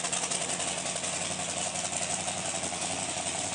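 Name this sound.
race engine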